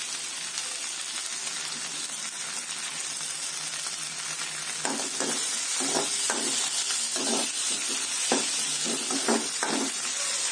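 Sliced onions and tomatoes sizzling in butter in a pan, with a steady frying hiss. From about halfway through, a spatula stirs them, making a run of quick scraping strokes against the pan.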